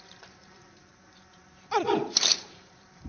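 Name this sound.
human voice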